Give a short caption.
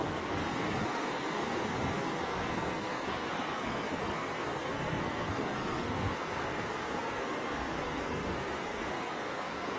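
Sea surf breaking and washing up a sandy beach: a steady, unbroken rush of waves.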